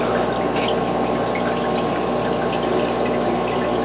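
Aquarium filter running: a steady trickle and splash of water with small drips, over a low steady hum.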